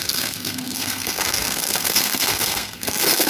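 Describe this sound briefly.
Clear plastic wrapping crinkling and rustling as a coiled LED string light is pulled out of it by hand.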